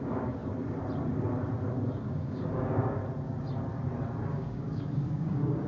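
Outdoor ambience: a steady low rumble with faint, short, high chirps every second or so.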